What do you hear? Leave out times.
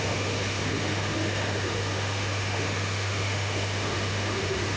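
Steady airy noise of a small electric fan motor, with a constant low hum.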